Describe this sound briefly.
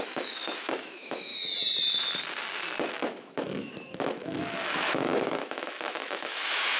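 Fireworks display: a rapid string of bangs with groups of high whistles falling in pitch.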